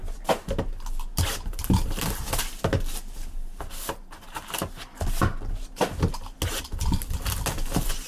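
Handling noise from a shrink-wrapped cardboard trading-card box: irregular taps, knocks and crinkles of plastic wrap as gloved hands pick it up and turn it over.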